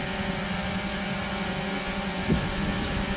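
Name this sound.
footsteps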